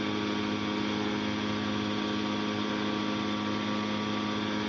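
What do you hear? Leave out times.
Challenger II light-sport aircraft's engine and pusher propeller running steadily in cruise flight, a constant drone with no change in pitch, heard from inside the cockpit with wind rush.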